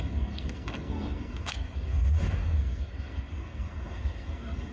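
A few light clicks of metal parts handled, the loudest a little under two seconds in, from the steering rack's pinion housing being turned over in the hands for refitting. Under them runs a steady low rumble that swells about two seconds in.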